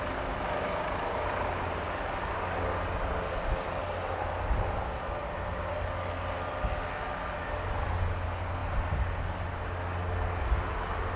Old Sarum Airfield, Salisbury, UK - 009 Aircraft idling, car coming and going